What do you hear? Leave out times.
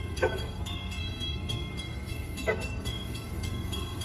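Metra commuter train of bilevel gallery cars rolling away through a grade crossing with a steady rumble.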